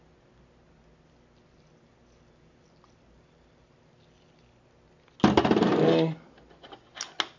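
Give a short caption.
Soldering-bench handling: a faint steady hum.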